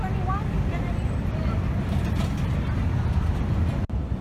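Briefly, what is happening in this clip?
City street ambience: traffic running with a steady low rumble and passers-by talking.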